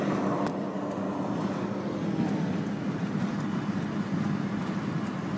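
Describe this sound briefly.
Steady road and engine noise heard inside a moving car.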